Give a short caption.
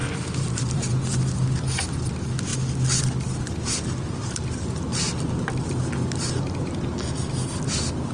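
Pug puppy making a low, steady dog sound while it plays in dry dirt, broken off a few times, with scattered short scratches and clicks.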